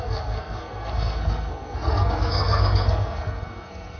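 Liquid mixer's 1 hp single-phase electric motor driving the agitator at low speed under inverter control, a steady low hum with light irregular rattles.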